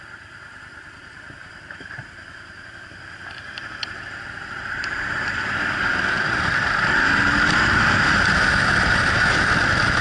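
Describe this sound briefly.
Yamaha Drag Star 1100's air-cooled V-twin engine running while the motorcycle is ridden.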